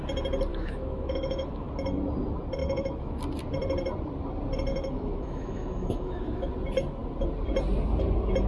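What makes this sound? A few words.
crossing signal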